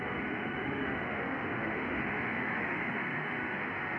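Indian Railways locomotive running beside the platform: a loud, steady mechanical noise that does not let up.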